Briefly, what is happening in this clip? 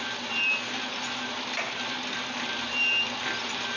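Toy steam engine driving belt-powered tin workshop models.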